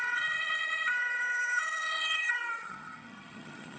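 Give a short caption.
German two-tone emergency-vehicle sirens (Martinhorn) switching back and forth between two notes.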